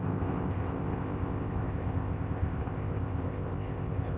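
Cabin noise inside an Airbus A220-300 rolling on the ground after landing: its Pratt & Whitney PW1500G geared turbofans running near idle under a steady low hum and rumble.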